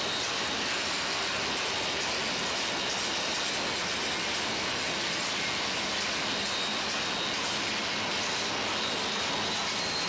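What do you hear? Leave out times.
Automatic pillow-type packaging machine running steadily: a loud, even mechanical noise with a thin high tone over it.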